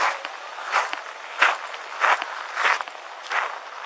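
Footsteps of the person wearing the body camera, walking at a steady pace of about three steps every two seconds.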